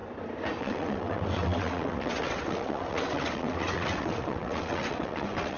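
Narrow-gauge diesel heritage train running, its wheels clattering over the rail joints in quick irregular clicks over a low rumble. It fades in at the start.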